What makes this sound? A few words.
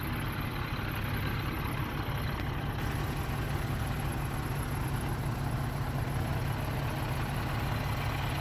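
truck engine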